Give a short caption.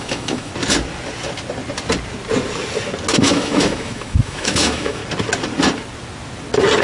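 A cardboard costume box being opened by hand, with its cellophane window and the plastic mask inside crinkling and rustling through scattered short clicks and scrapes.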